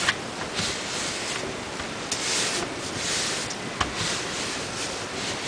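Hands rubbing and pressing a sheet of cardstock flat onto a glue-coated chipboard piece: faint, repeated swishing strokes of skin and paper, with a small click twice.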